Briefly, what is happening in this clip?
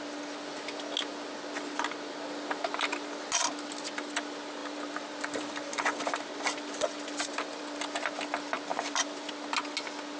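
Hardwood workpieces knocking and clattering on a tiled bench as the parts of a small box are fitted together.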